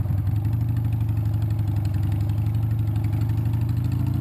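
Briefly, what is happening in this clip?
Motorcycle engine running steadily under way, heard from the bike itself. Its note rises and falls gently a few times as the speed changes.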